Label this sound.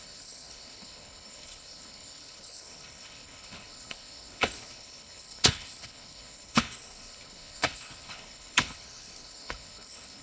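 digging stick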